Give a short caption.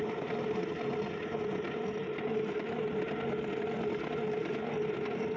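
Lathe with a spinning toothed disc cutter machining the thread of a steel worm shaft, coolant flowing over the cut.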